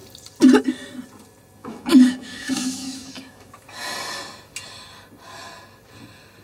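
A young woman retching over a toilet bowl: two sudden strained heaves with a grunt of the voice, the second the loudest, followed by ragged gasping breaths.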